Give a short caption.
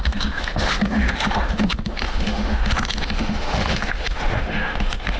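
Hand-paddling strokes splashing and seawater sloshing against a surfboard and a camera held close to the water surface, many sharp splashes over a steady wash.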